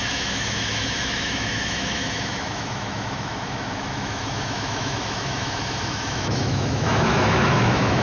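An engine running steadily under the hiss of a compressed-air paint spray gun. The hiss grows louder about seven seconds in.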